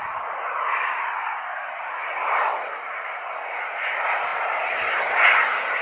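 Aircraft engine noise from a plane at the airport: a steady rushing that swells and eases a few times, with a thin high whine coming in partway through.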